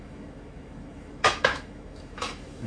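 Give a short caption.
Metal spoon clinking and knocking against the bowls and pie dish while filling is spooned out.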